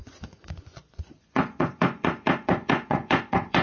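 A rapid, even run of about a dozen sharp knocks on a hard surface, about five a second, starting about one and a half seconds in, after a few faint handling clicks.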